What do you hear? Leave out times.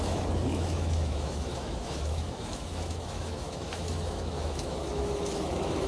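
Riding noise from a fixed-gear bicycle in city traffic: a steady low rumble of wind and road with light ticking.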